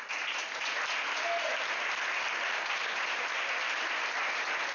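An audience applauding, breaking into full, steady applause just after the start.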